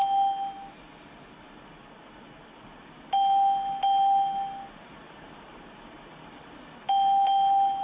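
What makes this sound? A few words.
chime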